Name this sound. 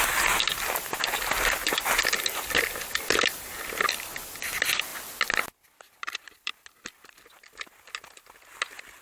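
footsteps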